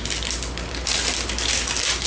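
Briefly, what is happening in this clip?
Plastic fruit snack pouches crinkling and being snipped open with scissors, one after another: a continuous crackle of handled wrappers broken by many quick sharp snips.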